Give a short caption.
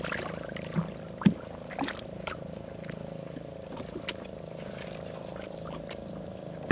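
Large hooked fish thrashing and splashing at the water's surface beside a boat as it is hauled in on a handline.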